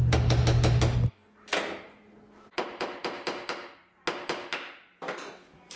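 A run of sharp knocks and taps on wood, coming in quick clusters of several strikes each, from working at a dresser base that is still stuck on.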